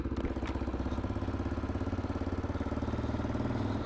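1996 Aprilia Pegaso 650's Rotax five-valve single-cylinder engine running at low revs as the bike rolls slowly, a steady pulsing beat, heard from inside the rider's helmet.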